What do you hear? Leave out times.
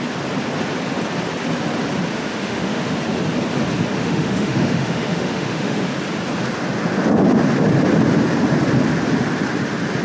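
Steady rain falling during a thunderstorm.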